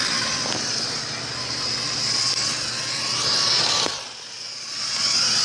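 Small electric motor of a Magic Tracks toy car running steadily as it pulls toy train cars along the flexible track, with a click about three and a half seconds in and a brief dip in level before it comes back up.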